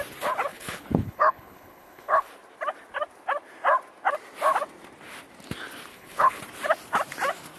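Shetland sheepdog (Sheltie) puppies yipping: many short, high-pitched yips in a quick, irregular series, with a short pause about halfway through.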